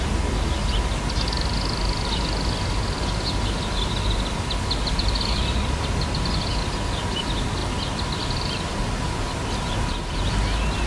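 Small birds chirping and twittering in quick runs for most of the clip, over a steady low rumble of outdoor background noise.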